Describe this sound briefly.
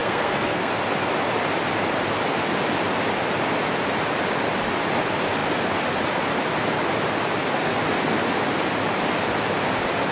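Steady rushing of river water, an even loud hiss with no change.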